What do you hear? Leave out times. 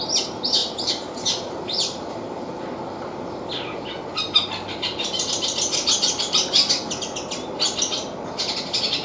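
Caged long-tailed shrike (cendet) singing: a steady run of short, sharp chirps and calls.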